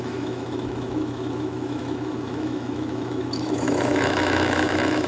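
Drill press running at about 1,100 RPM with a 120-grit sanding drum, a steady hum. About three and a half seconds in, a hiss starts as the Veritas tenon cutter's steel blade is pressed against the spinning drum to sharpen its edge.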